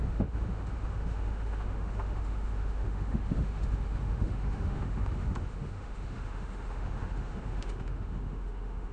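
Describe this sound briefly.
Car tyres on a gravel track: a steady low rumble with many small stones ticking and rattling.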